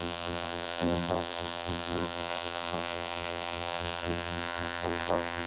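Pork ribs sizzling steadily as they brown in hot oil and caramelized sugar in a steel pot. A metal spoon turning them clinks against the pot a few times.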